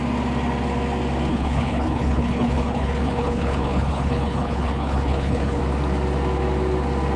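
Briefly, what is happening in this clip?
Case road roller's diesel engine running steadily.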